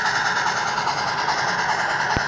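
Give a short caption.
HOn3 model train running along the layout with a steady rolling noise, led by a Blackstone C-19 steam locomotive pulling freight cars and a combine.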